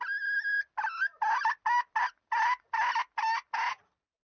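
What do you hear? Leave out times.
Red junglefowl hen lure call.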